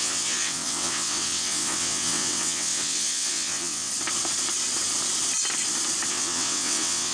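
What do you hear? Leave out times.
Fire hose nozzle spraying a hard stream of water into burning wreckage: a loud, steady hiss of water and steam.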